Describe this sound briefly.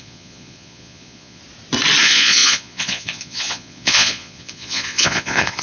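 Plastic CD jewel case and its paper booklet being handled.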